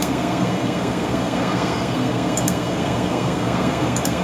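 Computer mouse button clicked three times, each click a quick press-and-release pair, over a steady low hum.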